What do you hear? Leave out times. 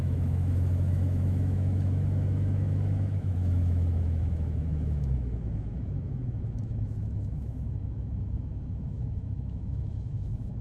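Engine and road noise inside the cabin of a 1996 Volkswagen Polo Harlekin driving at speed: a steady low engine hum over tyre and wind noise.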